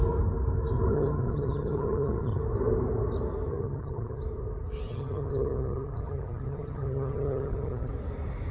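Outdoor background: a low, steady rumble with a faint steady hum, and small scattered bird chirps.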